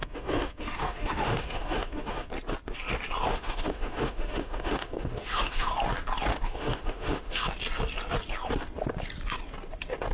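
Soft freezer frost being bitten and chewed: dense, rapid crunching that goes on without a break.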